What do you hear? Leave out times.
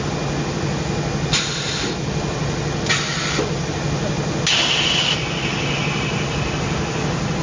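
Pneumatic cutting-off machine on a rubber extrusion line cycling.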